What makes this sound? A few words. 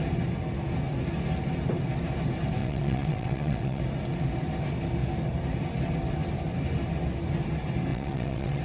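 hum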